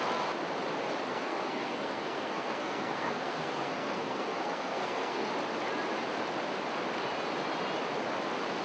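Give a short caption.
River whitewater rapids rushing steadily: a continuous, even noise of churning water.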